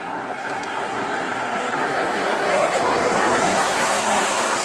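Airbus A330-200 jet engines during the landing roll: a broad, steady rushing noise that swells to its loudest about three seconds in, as when reverse thrust is applied after touchdown.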